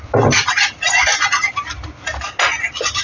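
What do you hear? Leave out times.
Metal hand scraper scraping dried paint spatters off terracotta floor tiles in short, uneven strokes.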